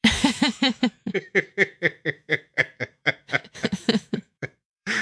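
A person laughing in a long run of quick ha-ha bursts, about four or five a second, that dies away a little before the end.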